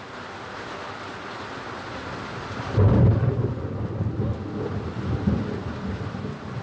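Thunderstorm: steady rain falling, with a loud clap of thunder about two and a half seconds in that rumbles on for several seconds and slowly fades.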